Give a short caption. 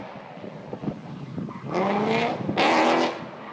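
Drift car's engine revving hard in four rising surges as it slides, with tyres squealing on the asphalt.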